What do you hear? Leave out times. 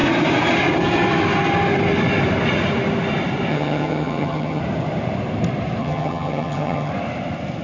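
Jet engines of a Boeing 777-300 on landing approach passing low overhead, gear down.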